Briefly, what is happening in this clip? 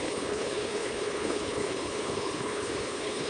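Electric hand mixer running at a steady speed, its beaters whipping Dream Whip powder and milk into a fluffy cream in a glass bowl.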